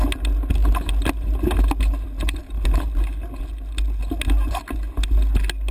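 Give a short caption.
Mountain bike rattling and clattering down a rough trail.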